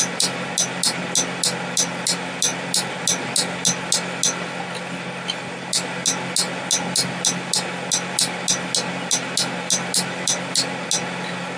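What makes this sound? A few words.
clicks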